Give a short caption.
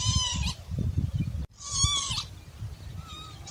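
Northern lapwing calling over and over.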